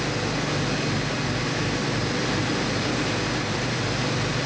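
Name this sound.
hammer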